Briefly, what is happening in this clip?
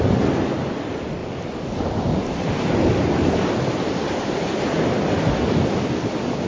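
Ocean surf.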